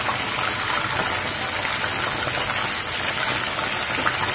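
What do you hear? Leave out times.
Batter-coated mushroom pieces deep-frying in hot oil in a kadhai, a steady sizzle throughout.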